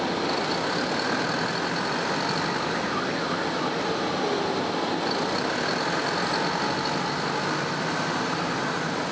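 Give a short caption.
Inside a 1998 Nova Bus RTS transit bus under way: its Detroit Diesel Series 50 engine and Allison transmission run steadily under a constant air-conditioning hiss.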